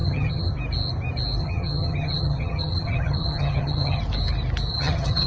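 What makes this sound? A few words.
cricket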